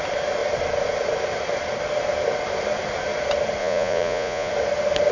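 Steady background noise: an even hiss with a constant hum, and a few faint ticks.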